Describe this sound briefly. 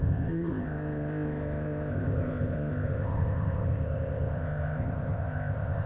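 Arctic Cat ZL600 snowmobile's two-stroke twin engine running under way, its pitch rising and falling with the throttle.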